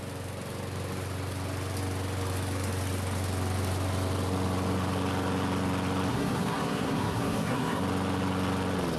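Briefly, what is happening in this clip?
Poulan Pro walk-behind mower's small single-cylinder engine running steadily at a constant speed to warm up, running smoothly on fresh gas after its diesel-contaminated fuel was replaced.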